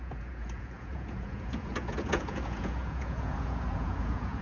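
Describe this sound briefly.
Pigeon cooing over a steady low hum.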